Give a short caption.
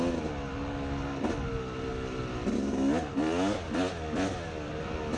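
Dirt bike engine revving up and down over and over as the throttle is worked along a rough trail, with frequent knocks and rattles from the bike over bumps.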